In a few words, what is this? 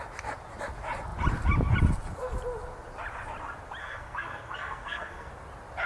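dog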